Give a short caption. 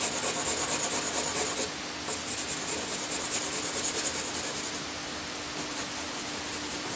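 Pencil shading on paper.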